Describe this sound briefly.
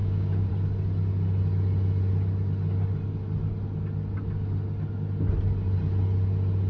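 John Deere 200LC excavator's diesel engine running steadily under load while the machine digs, with a faint high whine that rises and falls several times.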